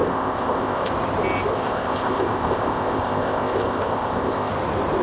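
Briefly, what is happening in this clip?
Steady outdoor lakeside ambience with a few short, high bird calls.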